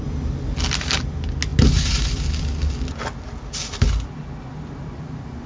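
A slice of toast dropped into a ceramic frying pan, landing with a sharp knock about two seconds in, followed by a second of rustling and scraping; a second, softer knock comes about four seconds in. A low steady hum runs underneath.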